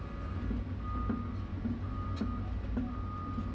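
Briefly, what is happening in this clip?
Hydraulic excavator's diesel engine running steadily under load, heard from inside the cab, as the bucket digs and lifts soil inside a slide-rail shoring box.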